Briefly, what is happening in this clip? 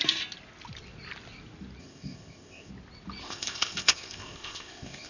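Shallow muddy water sloshing and splashing as a metal bowl scoops it up and pours it out, in several separate bursts of splashes with sharp clicks.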